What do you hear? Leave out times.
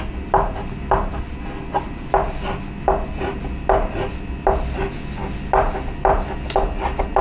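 Chalk writing capital letters on a blackboard.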